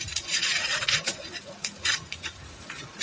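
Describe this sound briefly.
Stick-welding arc crackling and hissing as a rod is run on a steel-tube frame.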